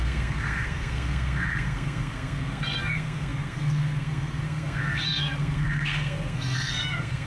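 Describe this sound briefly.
Kitten mewing.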